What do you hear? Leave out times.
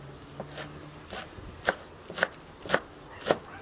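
Kitchen knife chopping fresh herbs on a wooden cutting board.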